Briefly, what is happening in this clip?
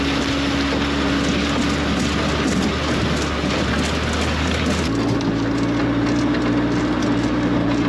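Farm ute driving slowly: a steady engine drone under a rushing noise of tyres and wind, with scattered knocks and rattles from the ride.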